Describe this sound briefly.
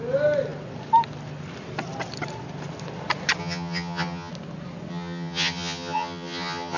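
A few faint, short squeaks from a young monkey, mixed with scattered crackles and clicks of dry leaves and litter as monkeys move over the ground.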